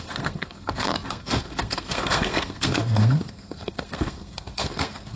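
Thin plastic panels of a folding shoe box being handled and pressed into place, with irregular clicks and crinkling as a locking tab is pushed into its slot.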